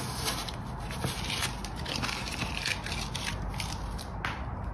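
Green painter's tape being peeled off a car's painted fender and crumpled: a faint tearing and crinkling with a few sharp ticks.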